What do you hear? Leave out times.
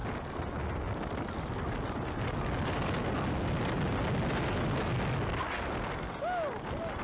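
Wooden roller coaster train running along its wooden track, its wheels rumbling, with loud wind rushing over the microphone.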